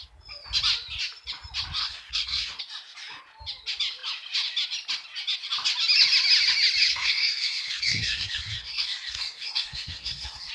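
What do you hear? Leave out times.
A flock of birds calling and chattering all at once, many short harsh calls overlapping without a break.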